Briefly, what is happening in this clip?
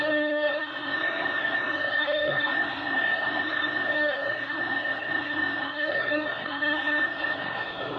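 Three-head CNC router engraving a wooden door panel: the spindle runs with a steady high whine over the noise of the bit cutting the wood.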